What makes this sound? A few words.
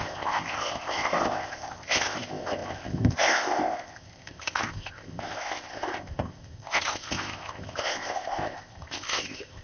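water lapping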